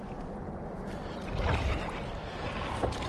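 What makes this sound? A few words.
fish splashing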